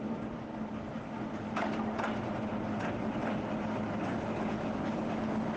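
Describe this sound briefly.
Narrow-gauge TU2 diesel locomotive passing close by.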